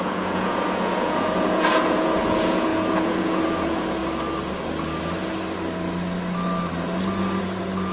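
Tigercat LX870C feller buncher's diesel engine running steadily while its travel alarm beeps over and over as the tracked machine swings and moves. A single sharp knock comes about two seconds in, and the engine note steps up a little near the end.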